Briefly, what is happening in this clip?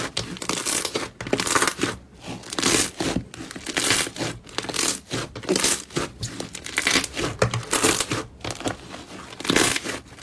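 Hands kneading and pressing thick slime, giving rapid crackling, tearing sounds as it is squeezed and pulled apart.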